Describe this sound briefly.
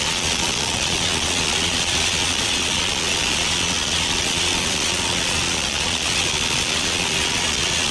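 Ship lift's drive machinery running steadily as it raises the water-filled trough: an even mechanical rushing noise with a faint steady hum.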